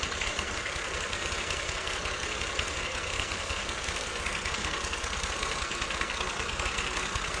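Fiat 480 tractor's three-cylinder diesel engine idling steadily.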